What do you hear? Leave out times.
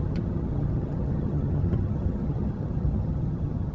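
Car driving: a steady low rumble of engine and road noise with a faint hum.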